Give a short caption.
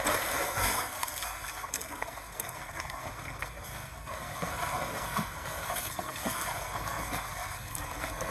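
Asian elephants wallowing in a pool of wet mud: continuous sloshing and splattering of mud and muddy water that swells and fades as they move.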